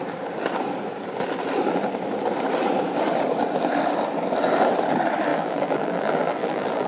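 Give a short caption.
Skateboard wheels rolling over rough asphalt, a steady gritty rolling noise with scattered sharp clicks along the way.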